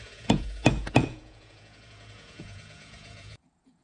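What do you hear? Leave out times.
Runs of sharp hammer strikes on a chisel and punch driven against a seized key in the steel shaft of a Bridgeport 6F power feed gearbox.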